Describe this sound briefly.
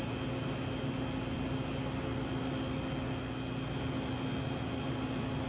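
Steady mechanical hum of a commercial kitchen's exhaust hood and equipment, with a few light clinks of metal tongs against the pan and plate.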